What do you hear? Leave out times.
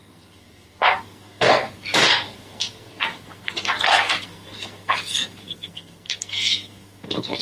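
Sliding paper trimmer cutting through thick paper.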